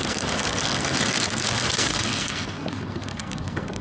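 Paper burger wrapper crinkling and rustling as a burger is unwrapped by hand: a dense crackle for the first two and a half seconds or so, then a few lighter rustles.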